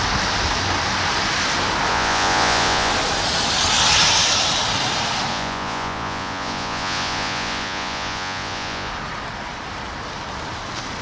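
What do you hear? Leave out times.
Cars passing on a rain-soaked road, their tyres hissing on the wet asphalt.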